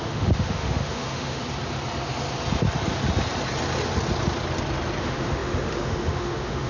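Wind buffeting the microphone in a few sharp gusts over a steady low vehicle-like rumble, with a faint steady tone coming in about four and a half seconds in.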